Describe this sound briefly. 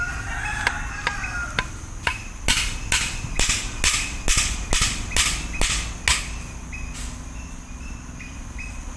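A wooden stake being knocked into the ground with sharp, quick blows, in runs of about a dozen strikes each.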